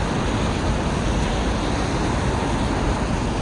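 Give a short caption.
Steady city road-traffic noise.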